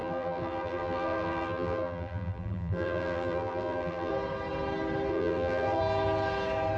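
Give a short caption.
Union Pacific GE AC45CCTE (ES44AC Gevo) locomotive's multi-note air horn sounding the grade-crossing warning: two long blasts, one short one.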